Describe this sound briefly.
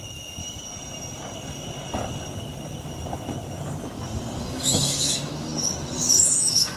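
Double-deck electric tram running along the track: a steady rumble with a high whine.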